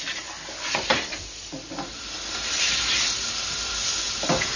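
Diced potato, carrot and sweet pepper sizzling in hot curry oil in a frying pan, with a spatula scraping and knocking against the pan a few times as the vegetables are stirred.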